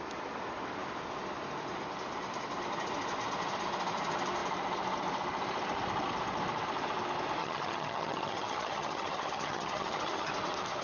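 Class 07 diesel shunter's engine running as the locomotive moves along the yard: a steady drone with a fast, even knocking clatter. It grows louder over the first few seconds, and the clatter sharpens near the end.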